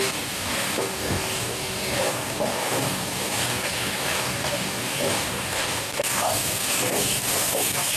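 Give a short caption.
Wooden spatula stirring and scraping thick carrot halwa (grated carrot, sugar, ghee and milk powder) around a nonstick frying pan, with a faint steady sizzle of the mixture frying in ghee, in short irregular strokes.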